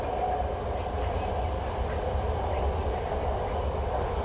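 Cabin noise inside a 1972 Rohr-built BART legacy A car running between stations: a steady deep rumble with a constant mid-pitched hum over it.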